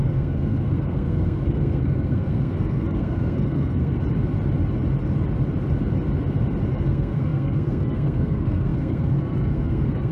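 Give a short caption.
Steady in-flight cabin noise of a Boeing 737-900 on approach: a low, even rumble from its engines and the air rushing past the fuselage, with a faint steady high tone above it.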